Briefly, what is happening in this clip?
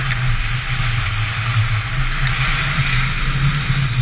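Skis sliding and carving on packed snow, with wind rushing past a GoPro Hero in its housing on a ski pole. There is a steady low rumble with a hiss above it.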